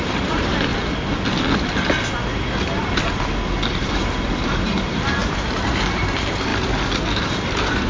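Busy city street ambience: scattered chatter of passers-by over a steady low rumble of traffic.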